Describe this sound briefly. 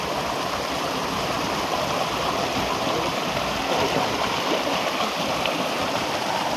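Shallow river rushing over rocks around the waders: a steady, even rush of water.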